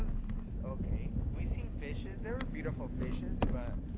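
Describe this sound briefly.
Wind rumbling over the microphone of a camera carried aloft under a parasail, with a steady low hum beneath it and voices talking faintly.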